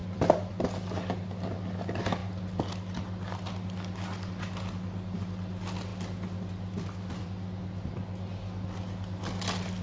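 Paper crinkling and rustling as a cardboard takeaway chicken box is opened and the paper wrapper inside is lifted, with a cluster of sharp crackles about half a second in and another near the end. A steady low hum runs underneath.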